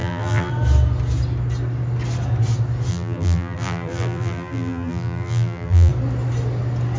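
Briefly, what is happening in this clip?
A flat scraper raking packed dust off the metal fins of a portable air conditioner's coil.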